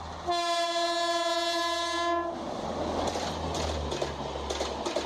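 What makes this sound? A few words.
train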